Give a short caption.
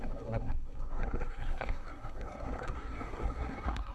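Underwater sound from a band speargun's mounted camera: a low steady water hiss.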